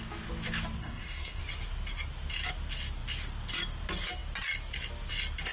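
A series of short scrapes and rubs, sparse at first and busier and louder in the second half.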